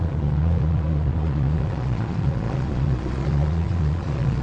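Small outboard motor on a dinghy running at a steady speed, a low even hum.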